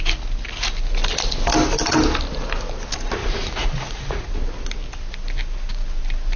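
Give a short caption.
Handling noise at a workbench.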